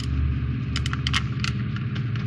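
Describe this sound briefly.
Scattered light clicks and taps of plastic model parts and a plastic spring clamp being handled and clamped onto a model kit's hull, over a steady low hum.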